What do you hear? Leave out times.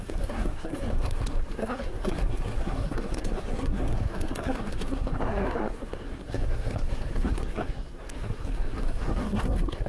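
Mountain bike rolling fast down a dirt trail: tyres running over dirt and roots, with the chain and frame clattering in many sharp irregular knocks, heard close from a camera mounted on the rider.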